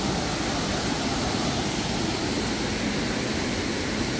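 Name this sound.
waterfall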